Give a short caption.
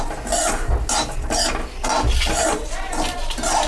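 Metal spatula scraping and stirring semolina as it roasts in a metal kadhai, in quick, uneven strokes against the pan.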